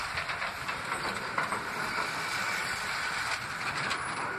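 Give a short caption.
Road traffic heard from inside a moving vehicle.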